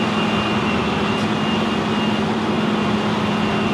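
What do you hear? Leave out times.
Heavy tracked rock-cutting machine's engine and cutting drum grinding through hard stone.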